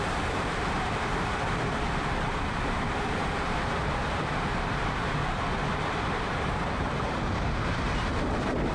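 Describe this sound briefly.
A raft tube rushing down a WhiteWater West Master Blaster water coaster, with water rushing and splashing around it through enclosed tubes and open flumes. Wind buffets the ride-mounted microphone throughout.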